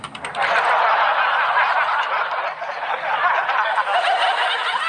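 Laughter from many voices overlapping at once, like a laugh track, starting about half a second in.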